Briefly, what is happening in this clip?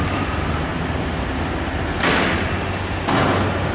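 Robotic crate-palletising cell running: a steady hum of the roller conveyors and robot arm.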